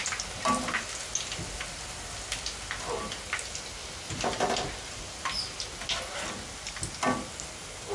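Prawn chops frying in hot oil: faint sizzle with scattered, irregular crackles and pops.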